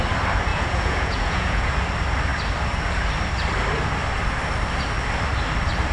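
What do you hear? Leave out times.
Steady outdoor background noise, an even hiss with a low rumble.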